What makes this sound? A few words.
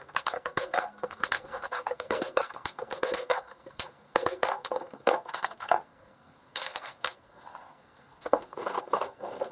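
wire brush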